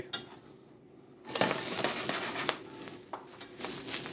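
Diced zucchini hitting hot oil in a stainless steel sauté pan: a loud sizzle starts suddenly about one and a half seconds in and eases off, with light clinks and knocks as the pan is tossed.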